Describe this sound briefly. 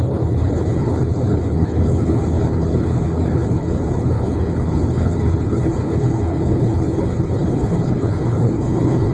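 Cabin noise of a Boeing 717-200 in the climb after takeoff: a steady rush of airflow and the drone of its rear-mounted Rolls-Royce BR715 turbofans, with a faint steady high whine.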